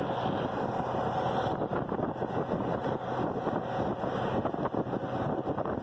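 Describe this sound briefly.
Farmall diesel tractor engine running steadily under way, heard from a following car, with wind rushing over the microphone.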